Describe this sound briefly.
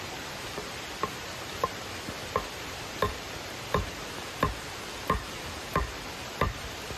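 A wooden stake being pounded into the ground.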